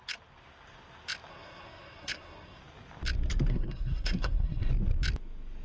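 Three sharp clicks about a second apart, then about three seconds in a loud low rumble of wind on the microphone begins, with scattered clicks over it, easing to a lower rumble near the end.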